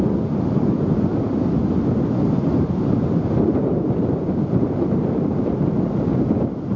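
Steady rushing of river water pouring over a low concrete weir, mixed with wind noise on the microphone.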